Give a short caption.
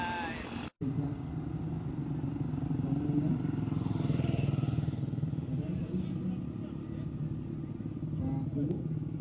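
Vintage Vespa scooter's two-stroke engine running steadily under way.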